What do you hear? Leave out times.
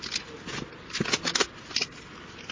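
Irregular light clicks and metallic taps as a small anodized aluminium case is taken apart by hand, with its small screws and parts being handled and set down.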